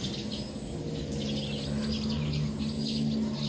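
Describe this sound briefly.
Rural outdoor ambience: scattered bird chirps and insect sounds.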